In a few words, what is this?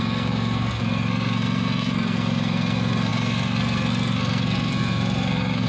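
lawn mower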